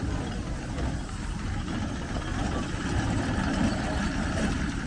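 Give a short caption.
Steam road roller running as it drives across grass, a steady low rumble with no distinct exhaust beat.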